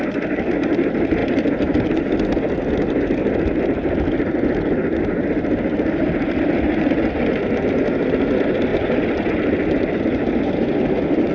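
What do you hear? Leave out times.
Model train running along its track, heard from a camera riding on one of its cars: a steady, even rolling noise of wheels on rail and the locomotive's motor.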